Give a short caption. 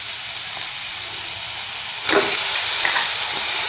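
Onion-tomato masala sizzling in a pan while mashed potato is stirred into it with a wooden spatula.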